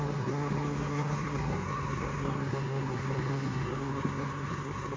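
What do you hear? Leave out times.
Wheat thresher running off a Fiat 640 tractor's PTO: the loud, steady churn of the threshing drum over the tractor's diesel engine working under load.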